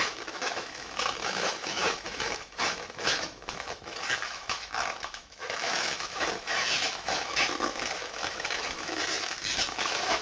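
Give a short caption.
Latex modelling balloons being twisted, rolled and squeezed by hand close to the microphone. The rubber rubs and squeaks against itself and the fingers in a loud, dense run of squeaks and creaks.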